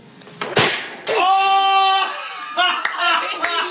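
A sudden smack just under a second in, then a high voice holding one long shriek for about a second, followed by excited, broken-up voices.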